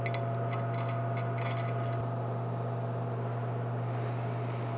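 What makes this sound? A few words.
bolt and nut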